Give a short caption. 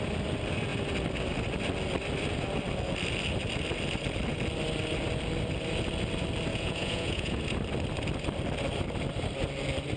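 Open-wheel race car engine heard from onboard, held at high revs under racing load.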